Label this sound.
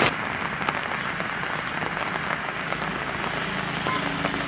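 rain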